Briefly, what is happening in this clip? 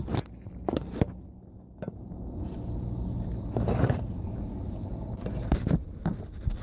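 Scrapes and clicks of a phone camera being handled and set down on stone paving, over a steady low rumble.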